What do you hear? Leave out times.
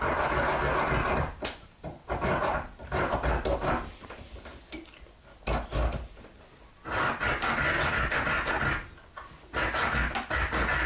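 Hacksaw cutting a metal spindle: rasping back-and-forth strokes of the blade on steel.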